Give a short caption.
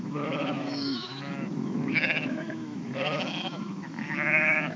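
Sheep bleating repeatedly over a steady low background.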